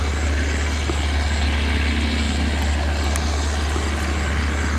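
A homemade Vietnamese rice combine harvester's 120-horsepower engine running steadily under load while harvesting, an even deep drone with no change in pitch. A faint, high, regular chirp sounds about twice a second.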